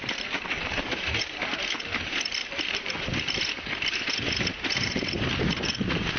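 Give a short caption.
Continuous rattling and road noise from a bicycle being ridden along a city street, full of small knocks and clatters.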